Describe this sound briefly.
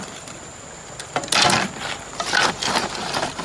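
Hollow bamboo tubes and slats knocking and clacking together as they are handled.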